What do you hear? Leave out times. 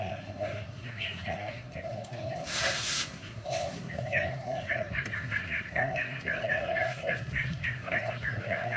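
Birds calling.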